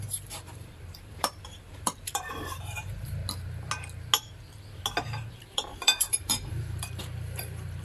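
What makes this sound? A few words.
cutlery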